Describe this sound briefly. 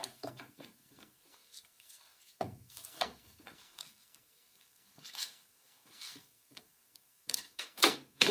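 Steel pry bars levering a wooden boat hull up off its plywood building forms.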